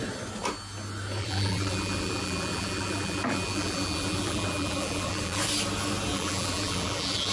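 Podiatry nail drill unit with built-in dust suction running steadily. A faint high whine joins about two seconds in, and there are two sharp clicks, one near the start and one about three and a half seconds in.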